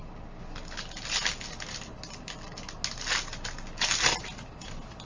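Plastic wrapping on a trading-card box crinkling and tearing as it is opened by hand. The crackles are irregular, with louder bursts about one and a half seconds in and again around four seconds.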